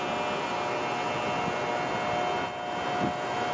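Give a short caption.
NJ Transit ALP-46 electric locomotive with steady electrical whine tones while standing with its train.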